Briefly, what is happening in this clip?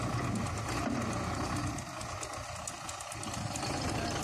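Belarus MTZ-50 tractor's four-cylinder diesel engine running steadily while it works the front loader, with brief dips in the sound several times.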